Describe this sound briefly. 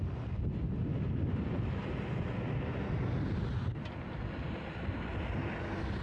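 Outdoor wind rumbling on the microphone over road traffic.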